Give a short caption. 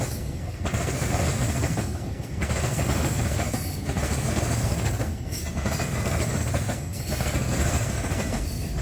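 Freight train cars rolling past close by.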